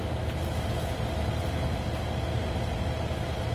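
Steady low mechanical hum with a faint high steady whine over it, unchanging throughout.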